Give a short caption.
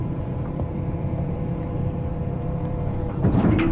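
Pump-hoist truck's engine and hydraulic hoist running at a steady pitch as the deep-well pump and pipe are raised.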